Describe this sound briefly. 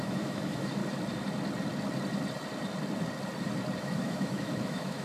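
Komatsu tracked hydraulic excavator's diesel engine idling steadily.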